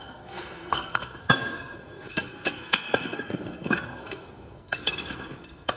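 Freshly cast aluminium motorcycle wheel hubs being struck with a hammer and knocked on a steel block to break away the casting runners: irregular sharp metallic clinks with ringing, the loudest about one and a half seconds in, as hubs and aluminium scrap knock together.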